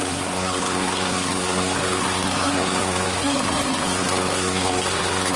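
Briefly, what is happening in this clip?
Poulan Pro walk-behind mower's small single-cylinder engine running steadily at a constant speed to warm up, running smoothly on fresh gas after its diesel-contaminated fuel was replaced.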